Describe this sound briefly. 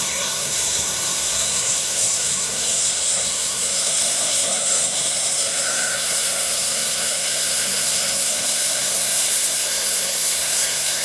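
Light turbine helicopter running up on the ground.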